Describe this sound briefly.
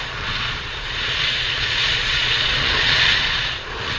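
A snowboard hissing and scraping as it slides and carves over wind-packed snow, louder in stretches, with wind rumbling on the board-mounted camera's microphone.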